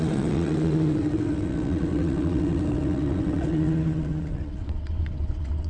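Toyota 4Runner's engine running under load as it crawls past through deep snow, its pitch swelling and then slowly easing down. About four and a half seconds in, a lower, rougher engine rumble takes over.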